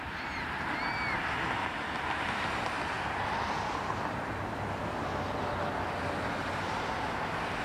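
Steady low hum and hiss of the tall ship Empire Sandy motoring past with her sails furled, with a couple of faint chirps about a second in.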